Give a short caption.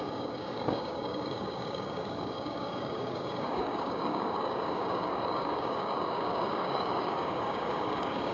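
Propane hand torch on a one-pound cylinder, its flame rushing steadily as it heats a brass lantern valve.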